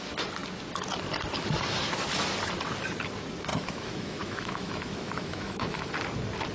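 A small stemmed vodka glass lifted and slowly sipped from: a handful of faint, short clicks and small mouth sounds, spread unevenly over quiet room tone.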